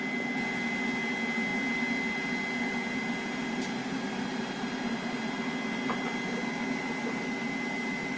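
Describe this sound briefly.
Tefal ActiFry 2in1 YV9601 air fryer running with a steady whoosh of its hot-air fan, a low hum and a thin high whine, while its paddle stirs the fries.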